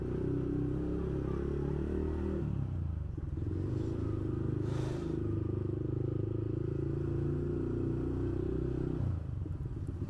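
Motorcycle engine running while riding, its note easing off briefly about three seconds in and again near the end before picking back up.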